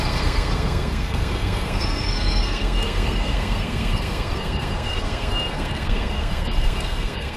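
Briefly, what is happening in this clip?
Road traffic on a town high street: passing cars and a motorcycle over a steady low rumble.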